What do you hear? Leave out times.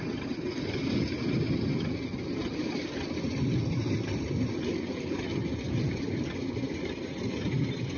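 Engines of a rice combine harvester and a tracked rice-sack carrier running, heard in several abruptly cut clips.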